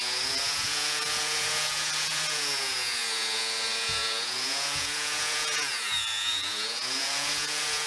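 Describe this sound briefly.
An electric angle grinder is running as it cuts into a solid French oak beam.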